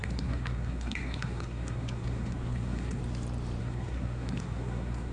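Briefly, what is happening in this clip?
Soft, wet mouth sounds of eating thick Chinese glass noodles and braised chicken: scattered small smacks and clicks.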